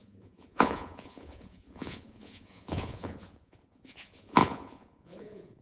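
Badminton rackets striking a shuttlecock in a rally: five sharp hits, each about a second or so apart. A short shout follows near the end.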